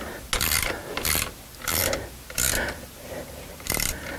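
Ratchet wrench being swung back and forth to tighten a bolt on a tow bar arm: faint, quick rasping clicks of the ratchet, about one every two-thirds of a second, then one more near the end.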